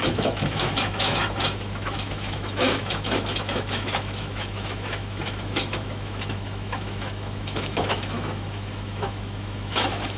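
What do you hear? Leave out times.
Scattered clicks, taps and rustles of cables and plastic connectors being handled, routed and pushed into place inside a PC case, with a few sharper knocks, over a steady low hum.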